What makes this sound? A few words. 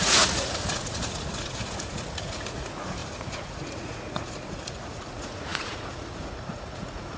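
horse hooves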